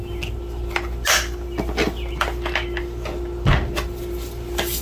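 A plastic ammo can being handled on a rubber mat: a few sharp clicks and knocks of its lid, latches and handle, the loudest about a second in and another near four seconds, over a faint steady hum.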